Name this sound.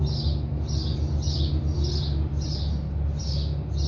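bird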